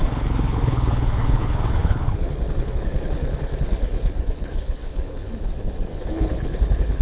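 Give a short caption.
Royal Enfield motorcycle engine running as the bike is ridden through town traffic.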